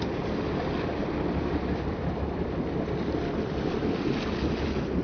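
Steady rushing of wind on the microphone, with water washing along the side of a boat at sea.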